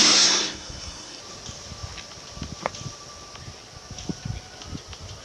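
A loud in-breath close to a headset microphone, ending about half a second in. The breath is then held, leaving only faint background, with one click about two and a half seconds in.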